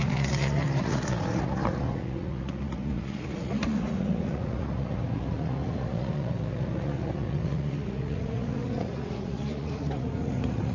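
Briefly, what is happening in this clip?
Endurance race cars passing at speed one after another, engine notes rising and falling as each car comes through and pulls away.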